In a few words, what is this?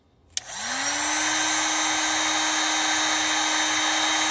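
heat gun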